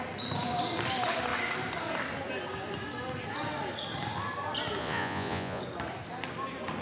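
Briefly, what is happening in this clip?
Basketball being dribbled on a hardwood court in a large gym, under a steady mix of players' and spectators' voices talking and calling out.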